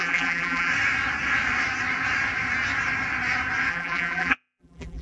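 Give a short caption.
A large flock of bar-headed geese calling all together in a dense, continuous chorus of honks.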